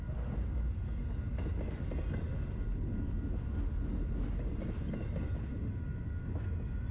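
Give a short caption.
Double-stack intermodal container well cars of a freight train rolling steadily past at close range. The wheels on the rails make a continuous low rumble, with occasional knocks and a faint steady whine above it.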